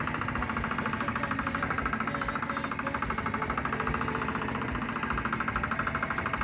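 A small fishing boat's engine running steadily with a fast, even pulse.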